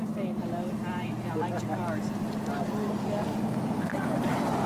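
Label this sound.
car engine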